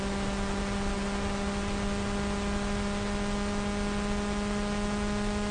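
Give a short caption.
A faint steady hum with a row of overtones.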